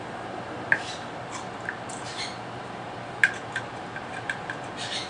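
Light metallic clicks and ticks of a small steel punch turning the sling swivel stud in a rifle's steel forearm cap to tighten it, with one louder metal clack near the end.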